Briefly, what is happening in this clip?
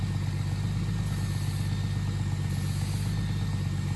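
Jeep Cherokee XJ engine idling steadily in low gear, spinning the transfer-case output shaft, while an angle grinder cuts into the spinning shaft end in several on-and-off spells of high grinding hiss.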